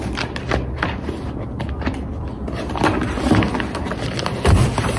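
Paper documents being handled and sorted on a desk: faint rustling and small taps, with a louder thump of a stack being set down about four and a half seconds in.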